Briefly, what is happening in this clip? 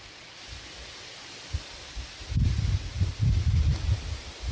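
Outdoor ambience with a steady hiss.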